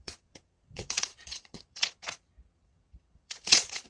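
A sheet of origami paper crinkling and rustling as it is folded and creased by hand, in a few short bursts with a pause before the loudest one near the end.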